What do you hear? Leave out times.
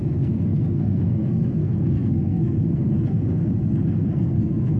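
Steady low cabin noise of a Boeing 747 in flight: its jet engines and the rushing air heard from inside the cabin at a window seat.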